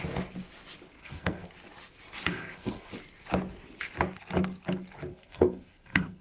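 A spoon stirring and scraping through a dehydrated trail meal and water in a metal camping pot, mixing it before it is left to soak. The scrapes and knocks against the pot come irregularly, about one or two a second.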